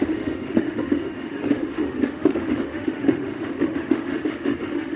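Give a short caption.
Steam train running at full speed.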